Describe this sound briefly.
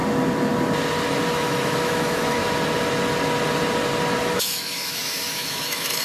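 Electric power tool working steel, a steady grinding noise with a motor hum.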